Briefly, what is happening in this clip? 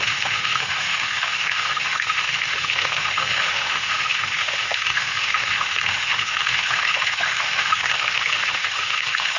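Pot of water with coriander seeds at a rolling boil: a steady bubbling hiss with fine crackles.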